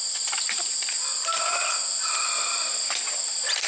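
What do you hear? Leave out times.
Steady high-pitched drone of chirping insects, with many scattered clicks and knocks and a few short calls over it.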